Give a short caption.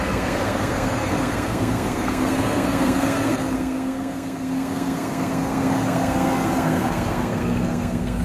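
Tracked haul truck's engine running as it drives, heard from inside the cab.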